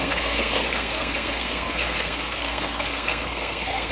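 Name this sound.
frying pan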